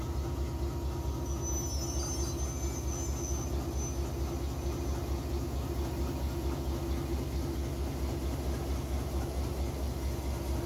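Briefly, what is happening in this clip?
Twin diesel-electric locomotives, the lead one an RGE-24, passing slowly at close range: heavy diesel engines running with a fast, steady low throb and hum.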